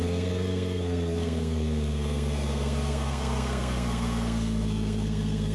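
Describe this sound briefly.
Off-road pickup truck engines running while driving through deep snow.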